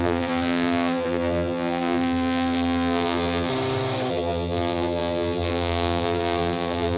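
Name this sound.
fire pump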